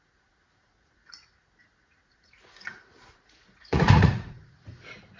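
Kettle and mug being handled on a kitchen counter while a hot drink is made: a light click, a few soft knocks, then a loud clunk about four seconds in followed by smaller knocks.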